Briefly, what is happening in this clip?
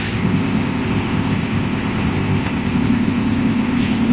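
Scania DC9 five-cylinder diesel of a Scania K270UB city bus heard from inside the passenger cabin, running with a steady hum whose pitch steps a few times.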